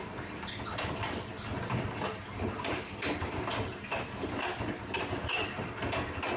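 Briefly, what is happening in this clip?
Bosch Serie 8 front-loading washing machine washing: the drum turns and the wet laundry tumbles and splashes.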